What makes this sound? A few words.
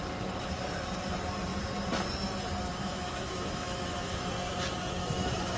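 machine hum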